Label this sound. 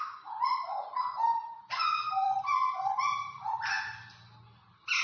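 butcherbird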